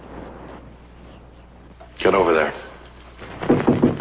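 Short spoken lines from a voice in a 1950s TV drama soundtrack: one phrase about two seconds in and another starting near the end, over a faint, steady hiss in between.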